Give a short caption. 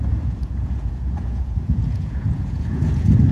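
Horse's hoofbeats on a sand arena surface as it canters, over a steady low rumble.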